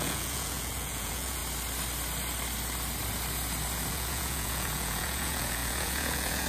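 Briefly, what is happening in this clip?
A pressure washer's engine running steadily with the hiss of a soft-wash spray wetting a rock.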